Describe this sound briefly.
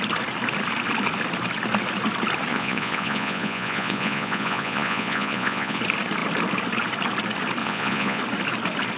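Water from a fountain's arcing jets splashing steadily into the pool below, an even, unbroken rush.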